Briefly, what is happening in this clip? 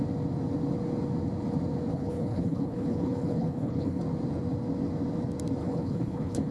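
Steady cabin noise of an Airbus A321 on final approach with flaps extended: the rush of engines and airflow, with a steady whine running through it.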